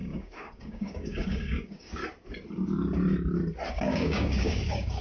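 Young lions growling, with a sudden louder outburst about four seconds in.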